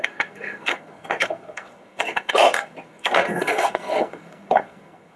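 Clicks, taps and light knocks of a small drip coffee maker's brew basket and cover being handled and adjusted, with two denser bursts of rattling about two and a half and three and a half seconds in.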